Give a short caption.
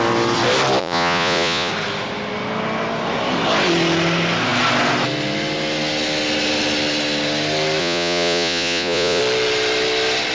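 Motorcycle and car engines racing past at high speed, pitch climbing through the gears and falling away as they pass, with several whooshing fly-bys.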